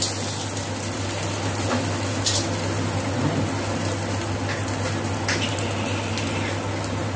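Egg-dipped bread slices frying in oil on a flat iron tawa over a low flame: a steady sizzle with a few faint crackles, and a low hum beneath.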